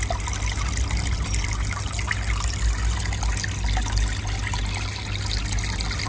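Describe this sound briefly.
Barrel pond water feature trickling steadily, water splashing into the pond, over a steady low rumble.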